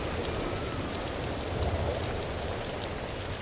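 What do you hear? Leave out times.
Waterfall.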